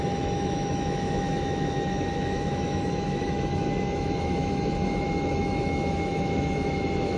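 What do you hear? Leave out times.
Ilyushin Il-76's four turbofan engines and airflow heard from inside the aircraft on final approach.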